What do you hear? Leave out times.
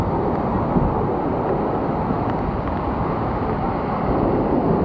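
Steady rushing roar of a monsoon-swollen waterfall and stream in full flow.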